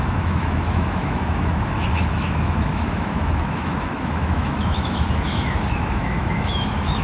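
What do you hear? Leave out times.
Wild birds chirping and calling now and then.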